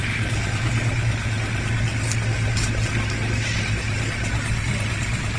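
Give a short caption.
A steady low mechanical hum with a faint, wavering higher whine above it.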